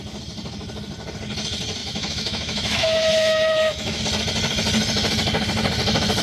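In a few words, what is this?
steam locomotive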